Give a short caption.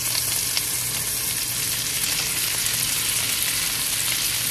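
Prime top sirloin steak sizzling in hot fat in a cast iron skillet, a steady frying hiss.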